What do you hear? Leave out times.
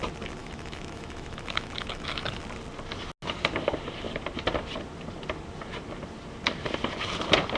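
Plastic packaging crinkling and rustling as bagged squishy toys are handled, a steady run of irregular crackles and clicks.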